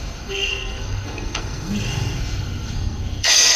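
Motorcycle electric starter motor whirring loudly for under a second near the end, its pitch falling. Before it there is only a low hum and a faint click.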